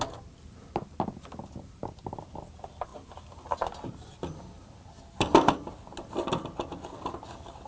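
A string of faint plastic clicks, taps and rattles from unplugging a wire connector and handling a washing machine's plastic motor control board housing, the loudest about five seconds in.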